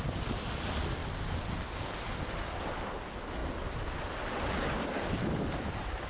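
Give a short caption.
Sea surf washing in steadily, with strong wind buffeting the microphone.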